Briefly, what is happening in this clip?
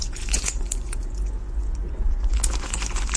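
Hands squeezing a clear crunchy slime full of jelly cubes, crackling in repeated swells over a steady low hum.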